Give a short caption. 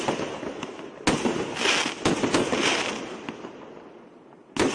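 A 215-shot fireworks cake firing.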